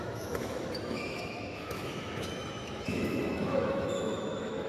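Badminton play on an indoor court: a few sharp racket strikes on the shuttlecock, and sports shoes squeaking on the court floor in short high chirps.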